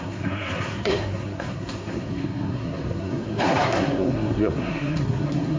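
A steady low machine hum, with a sharp click about a second in and a louder knock or rattle at about three and a half seconds.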